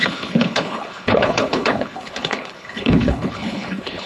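Handling noises in an aluminium boat: a run of clicks, knocks and clatters, with two heavier thumps on the hull, one a little over a second in and one about three seconds in.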